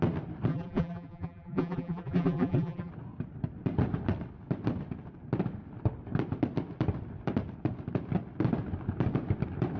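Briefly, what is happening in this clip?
Fireworks display.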